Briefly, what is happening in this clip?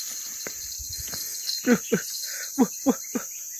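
Steady high-pitched insect drone from the riverside forest.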